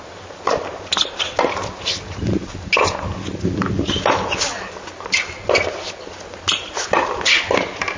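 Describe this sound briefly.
Tennis balls struck by rackets and bouncing on a hard court during a doubles rally.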